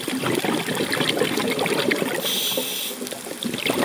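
Water moving and bubbling around an underwater camera: a dense, irregular bubbling crackle with scattered sharp clicks. A short steady hiss comes in about two and a half seconds in.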